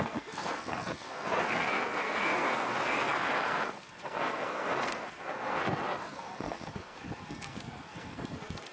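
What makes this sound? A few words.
wind noise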